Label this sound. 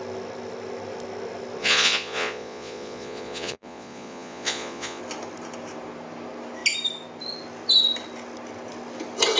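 power tool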